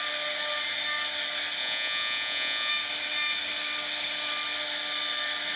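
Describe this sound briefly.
CNC router spindle running at speed while its bit carves a relief pattern into a wooden door panel. A steady whine, with tones that come and go as the bit moves, sits over the hiss of the cut.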